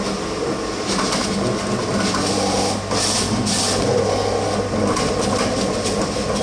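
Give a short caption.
Printing machine running: a steady motor hum with a continuous stream of small mechanical clicks and rattles.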